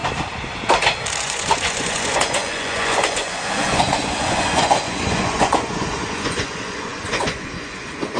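Diesel railcar KiHa 20 1303 of the Isumi Railway running past, its wheels clacking over the rail joints in a quick irregular run of clicks. The clacking is loudest in the middle and fades near the end.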